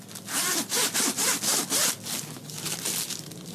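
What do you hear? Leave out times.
Wax paper rubbed briskly back and forth along a stiff handbag zipper, a fast rasping rub with paper crinkle, to wax the teeth so the sticky zipper glides.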